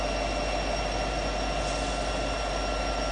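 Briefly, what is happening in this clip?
EMD SD70ACe diesel-electric locomotive running steadily at high idle: its 16-cylinder two-stroke diesel gives a continuous drone with several held tones.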